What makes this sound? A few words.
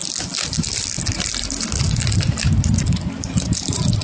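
plastic wrapper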